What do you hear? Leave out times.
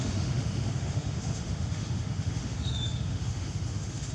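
Steady low rumble of background noise, with a few faint, short high-pitched chirps.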